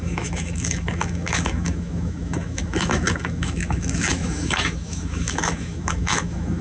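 A large paper planner sticker being peeled slowly off its backing sheet: faint scattered crackles and ticks, a few sharper ones spread through.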